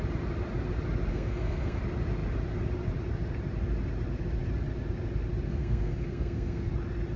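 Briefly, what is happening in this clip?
Cabin noise inside a Boeing 747-400 rolling on the ground.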